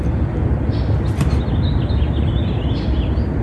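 Steady low outdoor background rumble, with faint small-bird chirps from about a second in until near the end.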